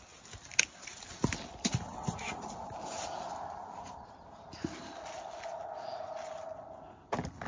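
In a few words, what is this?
plant rustling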